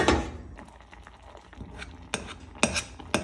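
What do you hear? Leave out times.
Kitchen preparation sounds: glass and stainless-steel dishes knocking and clinking as they are set on a wooden cutting board, and a spoon clinking against glass.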